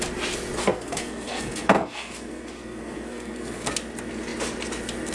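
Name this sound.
microwave oven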